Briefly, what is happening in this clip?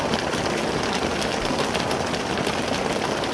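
Heavy rain falling steadily.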